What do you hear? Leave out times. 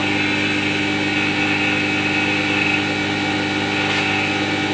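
Record Power WG200 wet stone sharpener running with a steady motor hum.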